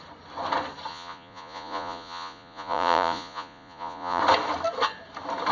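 Homemade concrete mixer running empty, its blue plastic drum turning on a chain-and-sprocket drive. A steady low hum sits under a clicking rattle that swells and fades in an uneven rhythm, about once or twice a second.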